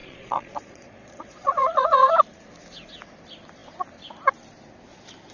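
Hens clucking: a few short clucks, then one louder, wavering call of just under a second about one and a half seconds in, and two more short clucks a couple of seconds later.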